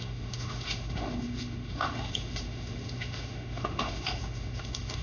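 Wooden spoon stirring elbow macaroni through thick tomato sauce in an enameled pot: faint wet squelching with a few light clicks of the spoon, the sharpest about one and a half seconds in, over a low steady hum.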